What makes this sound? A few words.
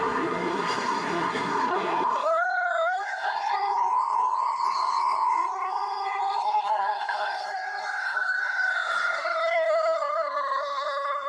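siren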